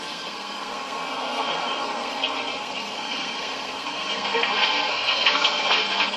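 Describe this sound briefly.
Pickup trucks driving off and passing close on a road, engine and tyre noise, heard from a film soundtrack through a television's speaker.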